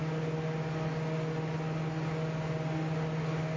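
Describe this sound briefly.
The large wind fan of a wind-wave tank running steadily at maximum wind speed: a loud, even hum with a strong low tone and overtones, over a steady rushing hiss of driven air and spray.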